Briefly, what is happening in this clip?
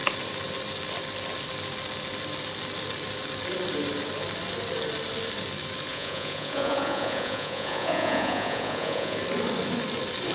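A steady hiss with a faint constant hum from a small electric motor.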